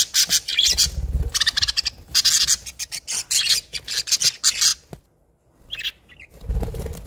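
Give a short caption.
Young budgerigars chirping and chattering in quick runs of high calls, with short pauses between runs. A few low thumps from the birds moving about come in now and then.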